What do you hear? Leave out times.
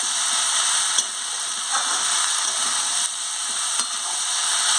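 Pumpkin and potato pieces sizzling as they fry in oil in a metal kadai, while a metal spatula stirs them and scrapes against the pan.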